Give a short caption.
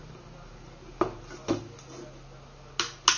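Irregular metallic clicks, taps and clinks of a screwdriver and loose parts against a stainless-steel electric kettle being taken apart.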